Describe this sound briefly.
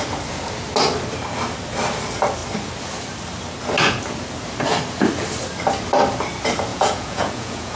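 Irregular knocks and clicks of metal clamps and a wooden cleat being handled and set against a wooden drawer panel.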